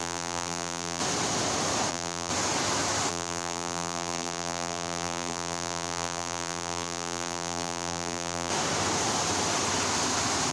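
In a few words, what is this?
machine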